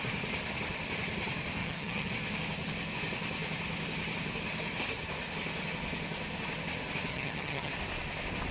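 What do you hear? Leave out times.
Express passenger train running along the track.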